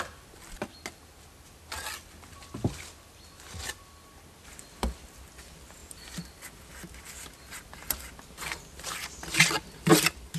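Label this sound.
stone handling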